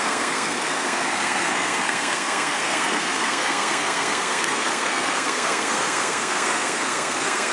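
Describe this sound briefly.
The Lotrișor waterfall pouring down steep rock slabs into a pool, a steady, unbroken rush of water.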